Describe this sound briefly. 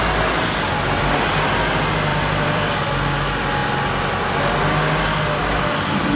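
Compact tractor engine running steadily under load while its front loader pushes sand and debris, with the engine pitch shifting up and down a little.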